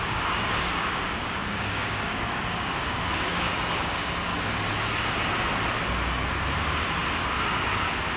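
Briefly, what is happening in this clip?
Steady outdoor ambient noise: an even hiss over a low rumble, with no distinct events.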